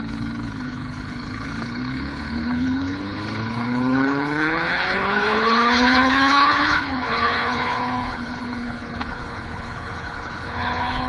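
Suzuki GN125 single-cylinder four-stroke engine pulling away from a standstill and accelerating through the gears. Its pitch climbs for several seconds, drops sharply about seven seconds in, then settles to a steady run with a brief rise near the end.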